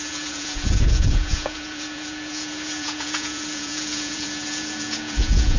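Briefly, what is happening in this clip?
Wood being sanded: a steady, scratchy rubbing. After a break it gives way to a low steady hum.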